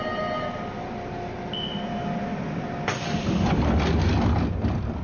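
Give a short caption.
Kotoden commuter train standing in a station: a steady electrical hum with a short beep.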